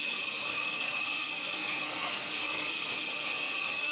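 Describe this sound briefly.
Electric hand mixer running steadily, its beaters whipping buttercream in a stainless steel pot, with a steady high whine that wavers slightly in pitch.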